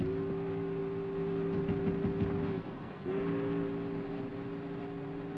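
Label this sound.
horn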